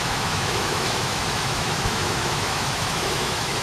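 Steady, even background hiss of outdoor ambience, with no distinct sound events.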